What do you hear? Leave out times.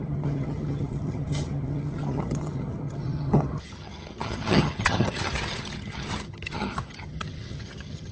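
Plastic packaging crinkling and rustling, with scattered clicks and knocks of parts being handled in a cardboard box while a cordless mini chainsaw is unpacked.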